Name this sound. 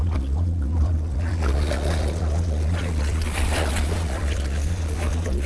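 waves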